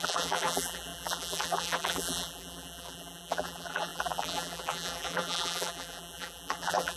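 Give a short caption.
Paper pages of a handmade notebook being turned by hand: soft, irregular rustles and flicks, including a translucent pink vellum page.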